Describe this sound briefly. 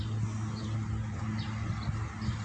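A motor-driven river boat gives a steady low hum.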